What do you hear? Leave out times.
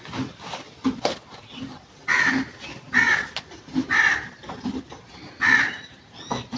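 A bird calling over and over outside, about eighteen short calls in loose runs of two to four with brief pauses between.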